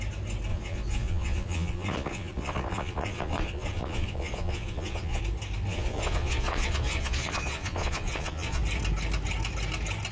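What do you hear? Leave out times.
A group of 1960s–70s mechanical table and alarm clocks ticking together, their ticks overlapping at different rates into a dense, uneven chatter. A few louder single clicks stand out.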